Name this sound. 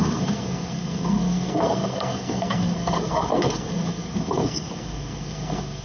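jeep engine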